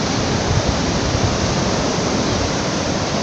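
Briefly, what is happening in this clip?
Sea surf breaking and washing over the shallows, a steady rushing hiss.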